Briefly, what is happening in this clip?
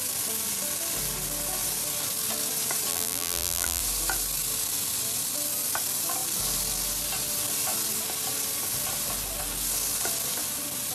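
Onions, garlic, ginger and tomatoes sizzling in oil in a stainless steel pot, with a utensil clicking and scraping against the pot as they are stirred.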